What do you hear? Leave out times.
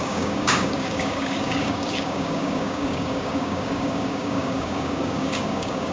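Kitchen food-prep sounds.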